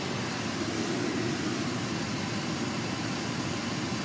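Steady road and engine rumble of a car driving, heard inside the cabin.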